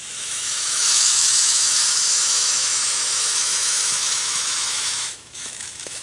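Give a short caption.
Hognose snake hissing defensively with its neck flattened: two long hisses.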